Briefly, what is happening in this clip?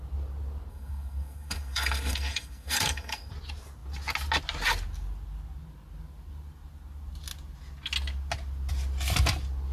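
Irregular clicks and short rattles, like small hard objects being handled, over a steady low hum.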